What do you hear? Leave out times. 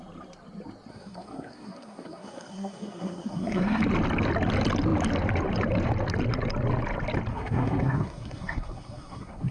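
Scuba regulator exhaust bubbles heard underwater.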